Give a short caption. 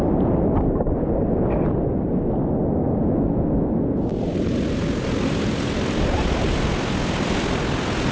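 Whitewater rapids running hard under a kayak: a constant deep rushing roar of fast river water.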